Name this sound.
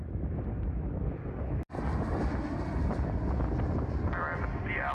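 wind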